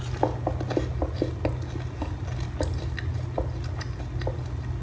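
A person chewing a crisp deep-fried soya chunk popcorn bite: small crunches come quickly in the first couple of seconds, then slow to one every half second or so.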